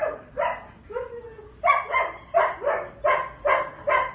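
A dog barking: a few spaced barks at first, then a steady run of about three barks a second from about two seconds in.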